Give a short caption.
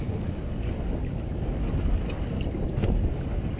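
Merit 25 sailboat under sail: a steady low rumble of wind on the microphone and water along the hull.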